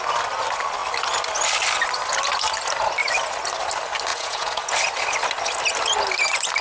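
Water dripping and trickling off a wet motorcycle seat onto concrete: faint, irregular small drips and splashes that get busier near the end.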